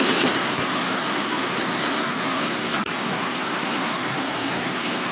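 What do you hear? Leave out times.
Rain.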